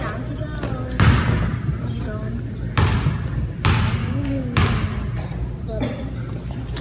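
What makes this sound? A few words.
basketball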